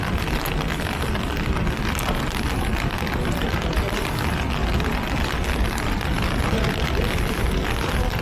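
Steady rain falling on wet street pavement, a dense patter of fine drops over a low, even rumble.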